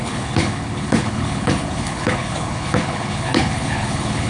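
A basketball being dribbled on concrete: about eight sharp bounces at a steady pace of just under two a second, with a longer gap before the last one near the end.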